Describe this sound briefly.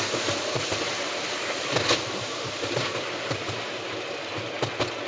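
Wild mouse roller coaster car running along its track, heard from the car: a continuous rattling rumble.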